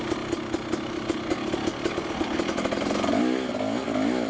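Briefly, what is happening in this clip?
Husqvarna 300 two-stroke dirt bike engine running under way, its pitch rising and falling again and again as the throttle is opened and closed.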